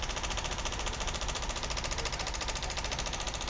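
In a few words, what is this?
hydraulic hammer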